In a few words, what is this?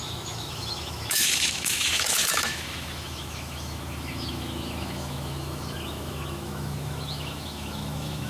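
rifle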